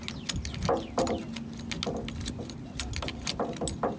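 Scattered light metallic clicks and clinks of a folding hex-key tool turning a screw down into the metal clamp of a conventional fishing reel's rod bracket.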